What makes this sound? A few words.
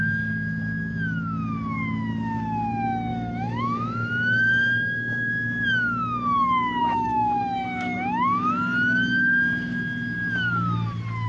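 siren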